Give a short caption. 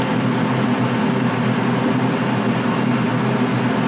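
Microwave oven running with a steady hum.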